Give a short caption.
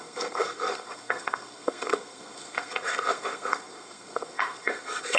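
Carving knife slicing through a roasted rack of lamb on a wooden cutting board, with faint scraping and light clicks of the blade and carving fork against bone and board.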